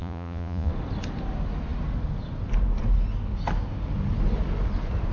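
Steady low rumble of wind and road noise picked up while riding a bicycle, with a few sharp clicks scattered through it.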